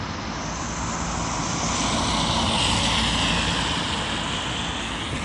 Sound effects > Vehicles
A car passing by from distance near insinnöörinkatu 60 road, Hervanta aera. Recorded in November's afternoon with iphone 15 pro max. Road is wet.